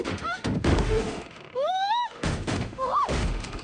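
Several hard wooden thumps and knocks as a body tumbles into a wooden rowboat on a dock, with a young woman's short yelps and gasps between the impacts.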